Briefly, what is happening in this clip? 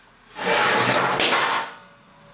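Separate clatters and impacts.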